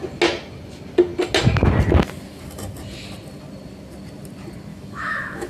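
Cardboard and a steel ruler handled on a tabletop: a few sharp taps and knocks about half a second to one and a half seconds in, then a soft scraping rub near the end.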